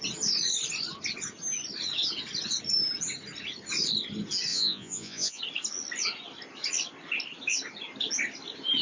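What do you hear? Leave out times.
House finches and sparrows chirping and twittering in a dense, overlapping chorus of short, high calls and quick falling notes.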